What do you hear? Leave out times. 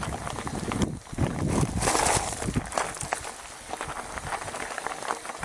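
Mountain bike rolling downhill over loose gravel and stones: tyres crunching and the bike rattling in irregular knocks, under heavy wind rumble on the camera microphone.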